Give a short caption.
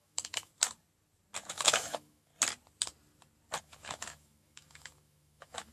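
Close-up handling of lipstick tubes and caps: irregular bursts of small plastic clicks and rustles, with short pauses between them.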